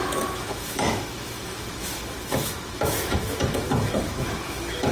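Hand tools clicking and knocking on metal front-suspension parts while bolts are refitted by hand: one sharp knock about half a second in, a cluster of irregular clicks a little later, and one more near the end.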